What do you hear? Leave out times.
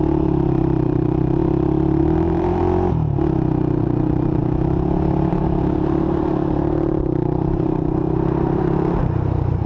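Honda 400EX's single-cylinder four-stroke engine running under throttle, its pitch rising and falling as the revs go up and down.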